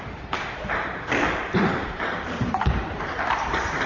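Table tennis ball in play: a string of sharp ticks as the celluloid ball strikes the rubber bats and the table, spaced irregularly about half a second to a second apart.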